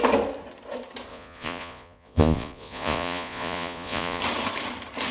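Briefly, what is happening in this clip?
Clear plastic bag crinkling and rustling as a paint sprayer's head unit is worked out of it.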